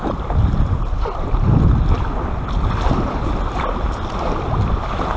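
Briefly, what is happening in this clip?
Paddle strokes splashing and surf washing around an inflatable kayak as it is paddled in through breaking waves, with wind buffeting the microphone.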